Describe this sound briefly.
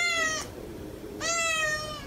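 Cat meowing.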